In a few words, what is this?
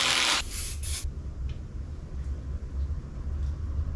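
packaging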